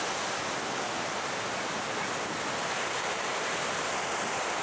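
Ocean surf breaking, a steady rush of white-water noise with no separate crashes standing out.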